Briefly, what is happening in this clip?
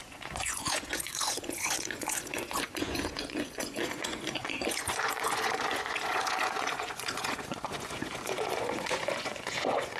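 Close-up mouth sounds of someone chewing crispy fried chicken tenders and fries, with dense crunching throughout.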